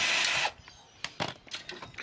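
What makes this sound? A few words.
cordless drill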